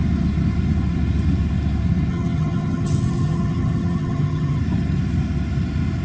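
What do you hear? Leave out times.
Claas tractor's diesel engine running steadily under load while it pulls a Claas Liner 3600 rotary rake through cut grass.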